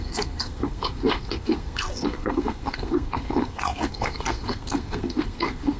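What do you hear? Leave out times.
A person chewing and biting raw sea bass sashimi close to the microphone.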